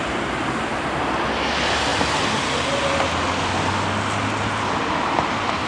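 Road traffic: cars driving past, a steady low engine hum under tyre noise that swells through the middle seconds and eases off near the end.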